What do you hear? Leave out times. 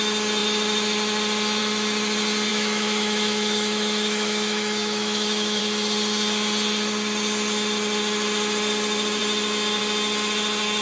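Align T-Rex 700 radio-controlled helicopter with a gasoline two-stroke engine running steadily as it lifts off and hovers low, the engine and rotor holding a nearly constant pitch.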